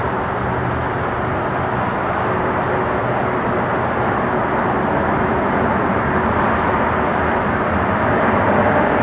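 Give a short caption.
Four-engined Boeing 747 jet on final approach with its gear down, its engines giving a steady, dense rush of noise with a faint steady whine, growing slowly louder as it comes closer.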